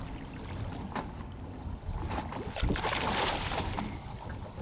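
Wind rumbling on the microphone, and about three seconds in a burst of splashing as a hooked Spanish mackerel thrashes at the surface while being lifted from the water.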